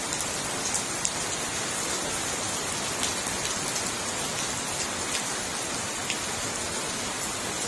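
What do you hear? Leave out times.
Steady rain falling on a fish pond: an even hiss dotted with many small ticks of drops.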